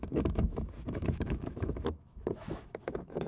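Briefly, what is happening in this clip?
Small socket ratchet clicking in quick runs as it backs out the 8 mm screws holding a rear deck speaker.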